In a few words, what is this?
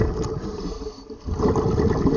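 water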